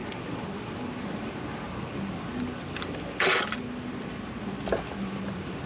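A short scrape of a hand crimping tool working a jumper wire about halfway through, then a faint click about a second and a half later, over steady background noise.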